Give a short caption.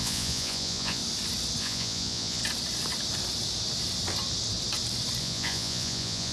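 Steady high buzzing of insects, with scattered light clicks and scrapes from a garden rake working soil and dry grass, and footsteps.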